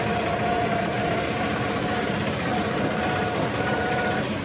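Auto-rickshaw engine running while the vehicle is under way, heard from inside the open passenger compartment: a loud, steady engine drone mixed with road and wind noise, with a steady whine that fades out near the end.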